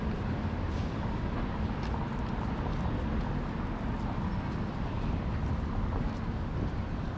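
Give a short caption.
Busy city street ambience: a steady rumble of traffic and outdoor bustle.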